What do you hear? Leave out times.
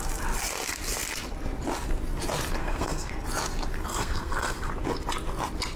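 Close-miked crunching and crackling from large whole prawns being handled and eaten.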